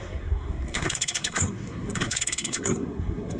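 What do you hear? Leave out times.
Click-type torque wrench ratchet clicking as a bolt is tightened.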